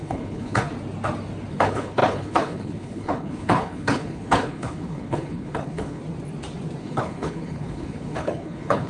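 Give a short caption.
Butcher shop background.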